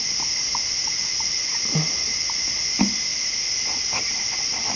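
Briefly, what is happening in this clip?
Steady high-pitched chirring of insects.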